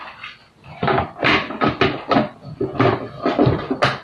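Hard plastic knocking and clicking as a flat-mop wringer bucket and its grey plastic insert are handled and fitted together, a quick irregular run of a dozen or so sharp knocks.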